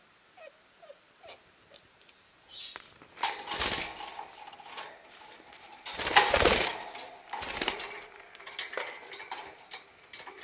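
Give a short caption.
Caged budgerigars.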